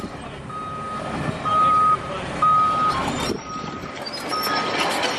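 Heavy-equipment backup alarm beeping about once a second, each beep about half a second long, over the steady running of diesel machinery.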